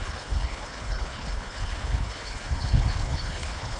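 Outdoor ambience in wooded parkland: wind buffeting the microphone in an uneven low rumble, with a few faint bird chirps.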